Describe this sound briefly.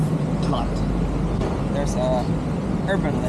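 Busy city street ambience: a steady low rumble of traffic, with snatches of people talking in the background.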